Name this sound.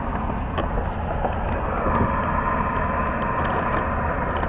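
ambient noise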